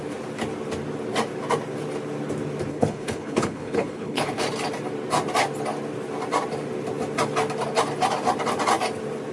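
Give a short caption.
Scraper on a long handle scraping old foam off a fiberglass boat bottom in quick, repeated strokes, with a steady low hum underneath.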